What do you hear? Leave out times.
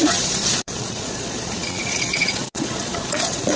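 Kanda poha frying and being stirred in a nonstick pan: a steady sizzle with short scrapes and taps of a steel spoon and a wooden spatula against the pan.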